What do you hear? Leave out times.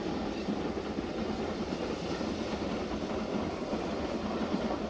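Two steam locomotives, an S&D 7F 2-8-0 and a Black 5 4-6-0, double-heading a passenger train and working hard, with a dense run of exhaust beats and wheel noise on the rails.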